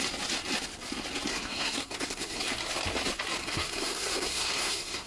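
Paper wrapping crinkling and rustling as it is unrolled from a rolled snowboard sticker, faint, with a sharper crackle about one and a half seconds in.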